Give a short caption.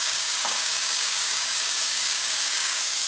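Minced chicken and chopped onion sizzling in a hot frying pan while being stirred with a wooden spoon: a steady frying hiss, with a couple of faint taps.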